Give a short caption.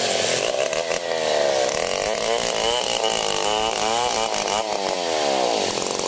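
Two-stroke chainsaw cutting into a coconut palm trunk, its engine pitch rising and falling as the throttle is worked and the bar bites into the wood.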